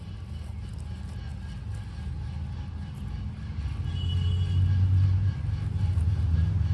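A low, steady rumble that swells about three and a half seconds in and holds at that level.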